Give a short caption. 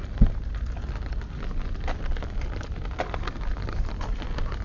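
Raindrops pattering irregularly on an umbrella, scattered taps and crinkles over a steady low rumble.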